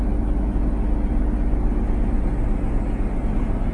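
Steady low hum and rush inside the cab of a parked 2024 Toyota Tundra, with a faint constant tone under it.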